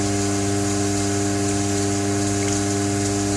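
Electric pottery wheel's motor humming steadily while the wheel head turns.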